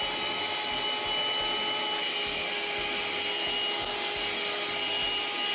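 Parkside cordless handheld vacuum cleaner running steadily: a constant motor whine over the rush of air.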